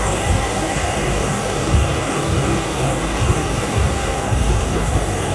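Steady rushing background noise with a faint hum, even throughout and without distinct events.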